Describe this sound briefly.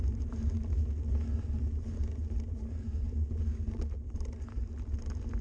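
Mountain bike rolling along a hard dirt forest road, heard as a steady low rumble of tyres and frame vibration picked up by a camera mounted on the bike.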